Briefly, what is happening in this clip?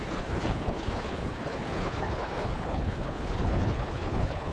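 Whitewater of a river rapid rushing and churning around an inflatable raft, with wind buffeting the microphone.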